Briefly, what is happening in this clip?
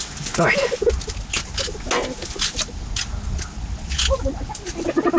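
Knife cutting burbot fillets into small chunks on snow-packed ice: scattered soft taps and clicks.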